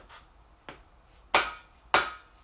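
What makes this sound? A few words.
hammer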